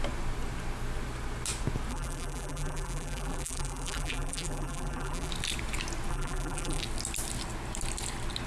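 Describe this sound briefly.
Orange slime squished and pulled in the hands, giving scattered wet squelches and sticky clicks over a steady low hum.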